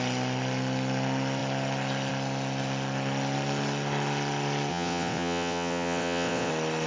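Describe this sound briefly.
Portable fire pump's engine running flat out at a steady high pitch, pumping water through the hoses to the two jets.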